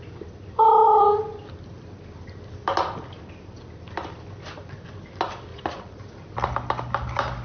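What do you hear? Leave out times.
Pembroke Welsh corgi puppy eating from a stainless steel bowl: irregular clicks and clinks against the metal bowl.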